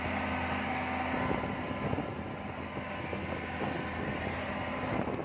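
Speedboat running at speed: a steady engine drone under the rush of wind and water.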